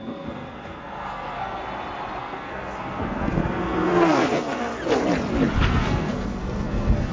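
A pack of NASCAR stock cars' V8 engines at racing speed, the noise growing louder. From about three seconds in, several engine notes slide downward in pitch as the pack crashes into the wall. Sharp knocks of impact come near the end.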